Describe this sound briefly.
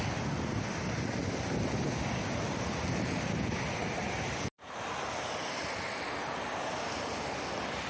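Steady wind noise on the microphone over the distant rumble of trains running on the line.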